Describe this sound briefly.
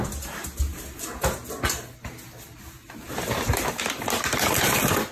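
Scattered clicks and knocks.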